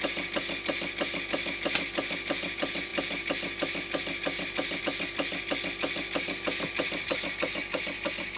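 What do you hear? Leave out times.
Small brass overhead-crank model steam engine running on compressed air.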